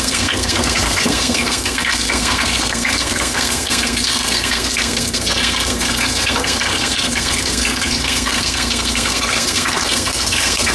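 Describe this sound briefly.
Grits simmering and bubbling in a stainless steel saucepan while a spatula stirs and scrapes through them.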